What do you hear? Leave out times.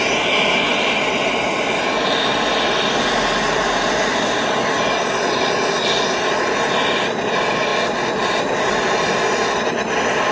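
Handheld gas torch flame blowing steadily into a crucible of molten sterling silver, a constant rushing hiss.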